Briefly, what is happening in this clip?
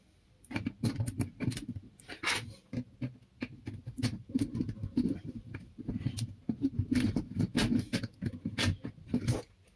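Hands handling and working small hard parts and tools: irregular clicks, taps and knocks.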